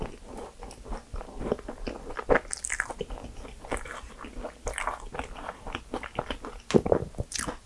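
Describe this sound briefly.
Biting and chewing a biscuit choux, a cream puff with a crisp cookie crust, with many short crackles of crunching throughout.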